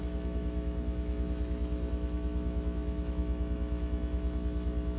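Steady electrical mains hum and buzz, several pitches at once with a slight regular pulsing, and no other sound.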